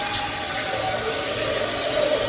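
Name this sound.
water tap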